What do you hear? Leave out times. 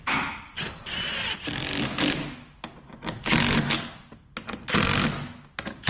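Cordless drill-driver running in short bursts, driving screws into a race car's body panel.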